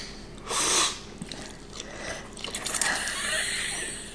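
Spicy instant noodles being slurped and chewed from chopsticks: a short slurp about a second in and a longer, hissy slurp about three seconds in.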